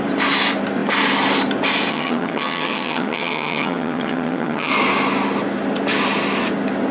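Seven short breaths close to the microphone, about one a second, over a steady low electrical hum.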